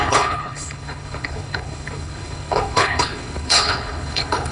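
Hammer striking a steel punch to drive a bearing race out of a T1N Sprinter's front wheel hub: several sharp metallic taps at irregular intervals, two close together near the start and a cluster around the middle.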